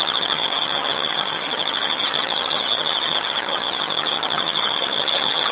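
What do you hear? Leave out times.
Crickets trilling without a break in a high, fast-pulsing chirr, over the steady splash and rush of water turning a wooden waterwheel.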